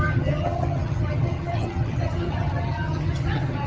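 Indistinct conversation from several people at nearby café tables, over a steady low rumble.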